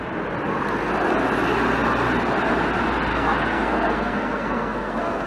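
Street traffic noise with a low engine rumble from a vehicle going by, and voices mixed in underneath.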